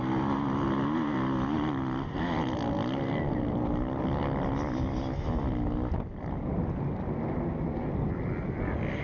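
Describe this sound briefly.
Enduro motorcycles racing past one after another, their engines revving hard with the pitch climbing and dropping through throttle and gear changes.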